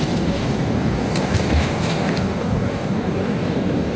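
Steady outdoor noise of wind on the microphone over calm seawater lapping at rocks, with a few faint ticks.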